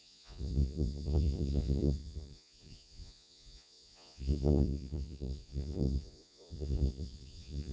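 Insects buzzing steadily in the surrounding vegetation, overlaid by irregular low rumbling gusts of wind buffeting the microphone every second or two.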